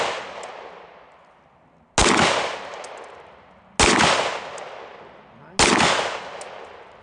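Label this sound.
pistol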